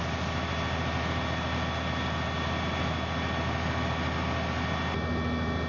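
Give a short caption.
Heavy engine running steadily with a deep hum over a wash of noise.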